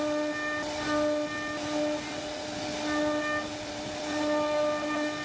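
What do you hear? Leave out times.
CNC wood router spindle running at high speed and carving a relief pattern into wood, a steady high whine over the hiss of the bit cutting.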